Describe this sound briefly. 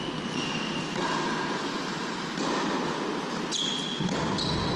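Tennis ball being struck by racquets and bouncing on an indoor hard court during a rally.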